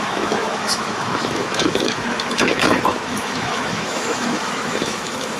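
Bicycle rolling over a tiled sidewalk, rattling and knocking over the paving joints, with street traffic behind it. A louder clatter comes about two and a half seconds in.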